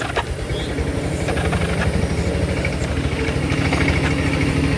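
An engine running steadily with a low hum, growing louder over the few seconds, with a couple of sharp clicks near the start.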